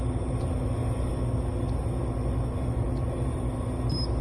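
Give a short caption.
HVAC air handler running, its blower drawing air through a return air grille in a steady low rumble with a faint steady hum.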